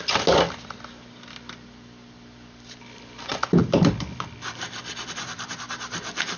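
Two short knocks about three seconds apart, then a run of quick, faint dabs from about four and a half seconds in: a foam sponge brush pouncing paint through a plastic stencil onto a paper journal page.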